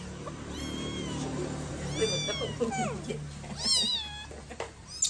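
Kitten mewing repeatedly in distress, about five high, falling cries, as a baby monkey grabs and pins it. A sharp knock near the end, over a low steady hum.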